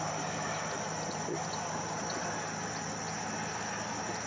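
Steady high-pitched chorus of insects trilling, with a faint hiss beneath.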